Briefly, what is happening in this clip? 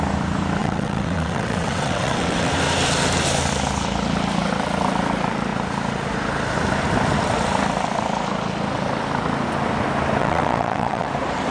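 Police helicopter, a Eurocopter EC135 with a shrouded tail rotor, circling overhead: a steady drone of rotor and turbine.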